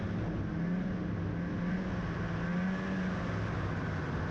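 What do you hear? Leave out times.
2000 Ski-Doo Summit 800 snowmobile's twin-cylinder two-stroke engine running while riding.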